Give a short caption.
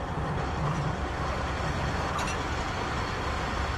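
Cargo straps being handled and loosened on a flatbed trailer.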